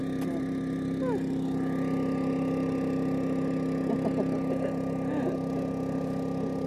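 An engine running steadily at a constant speed, a continuous droning hum that does not change pitch, with a sharp click near the end.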